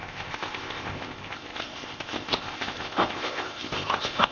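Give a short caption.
Mountain bike riding down a rocky, gravelly trail: tyres crunching over loose stones, with the bike rattling and a constant stream of sharp clicks and knocks from rocks.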